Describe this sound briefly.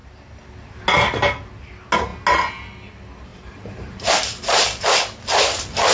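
Metal pot of boiled snails knocking against the gas stove a few times.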